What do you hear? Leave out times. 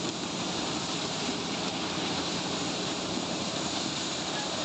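Sugarcane harvester's diesel engine running steadily under load as the machine works through the cane, a loud continuous mechanical roar.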